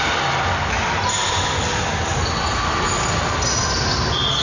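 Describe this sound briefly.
Echoing large-gym sound of an indoor volleyball rally on a hardwood court: scattered players' and spectators' voices and court noise.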